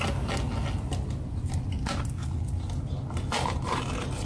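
Cured silicone rubber being peeled out of a plastic mixing cup: faint rustling with two short snaps, the louder one about three and a half seconds in.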